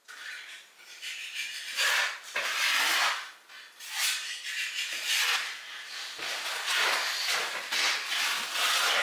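Metal plastering knife scraping filler across plasterboard joints, a series of separate scrapes about once a second.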